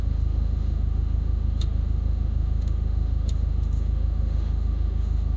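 Truck engine idling, heard from inside the cab: a steady low rumble with a fast, even pulse.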